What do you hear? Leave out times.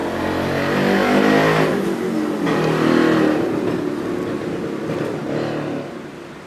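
A motor vehicle passing by.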